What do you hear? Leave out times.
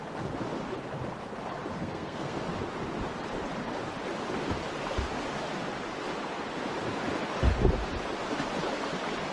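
Rushing white water of a shallow, rocky river rapid close around a kayak.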